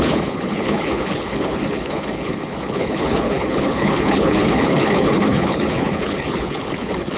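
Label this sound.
rain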